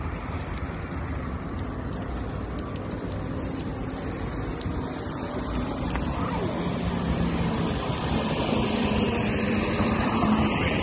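Road traffic going by, with a car passing close and growing louder near the end.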